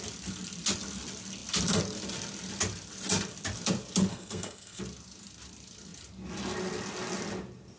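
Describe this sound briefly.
Bicycle drivetrain turned by hand on a workstand: chain running over the chainrings, rear derailleur and cassette.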